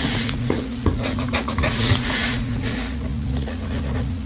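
Pencil drawing on paper: soft, scratchy strokes that come and go, the loudest about two seconds in, with a few light ticks and a steady low hum underneath.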